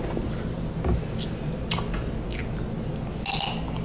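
Eating sounds: faint chewing, then two loud crunching cracks near the end, a little under a second apart, as a snow crab leg shell is bitten.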